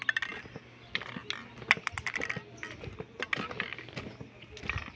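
Footsteps crunching on loose gravel: a string of irregular crunches and clicks as someone walks.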